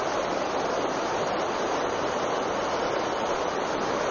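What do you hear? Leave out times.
Flowing river water rushing loudly and steadily, an even wash of sound without breaks.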